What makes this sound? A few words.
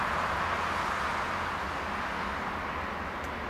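vehicle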